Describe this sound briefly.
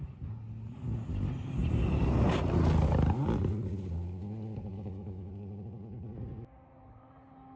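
Rally cars at full attack on a gravel stage: one car approaches and passes close by.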